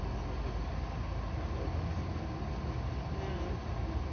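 Cabin of a LiAZ-6213.22 articulated diesel bus under way: a steady low engine and road rumble with no distinct events.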